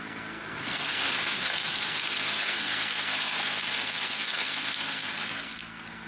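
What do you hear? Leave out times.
John Deere 790 compact tractor's three-cylinder diesel engine running with a Bush Hog rotary cutter working through brush, a steady engine hum under a wide hiss.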